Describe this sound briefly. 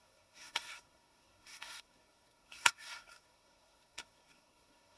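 Kitchen knife cutting an apple on a plastic cutting board: irregular sharp taps and clicks as the blade goes through and strikes the board, over a steady faint hum.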